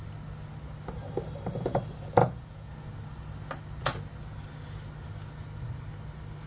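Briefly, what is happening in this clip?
Scattered sharp clicks and taps of small metal tools, such as tweezers, being handled on a phone-repair workbench, some single and some in quick little clusters, over a steady low hum.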